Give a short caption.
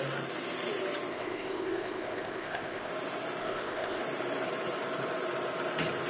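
Robot vacuum cleaner running steadily, its motor and brushes humming as it moves across a hard floor.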